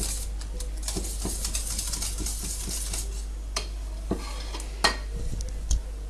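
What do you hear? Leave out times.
Wire whisk beating a runny egg and milk mixture in a stainless steel bowl: a fast, continuous scraping clatter of the wires against the metal.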